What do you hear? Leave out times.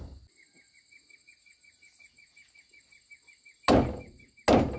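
Machete chopping at the hut's wooden roof poles.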